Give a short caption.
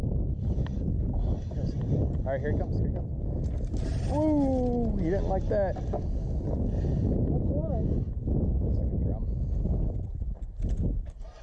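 Steady low rumble of wind buffeting the microphone over open water, with a few short wordless vocal exclamations.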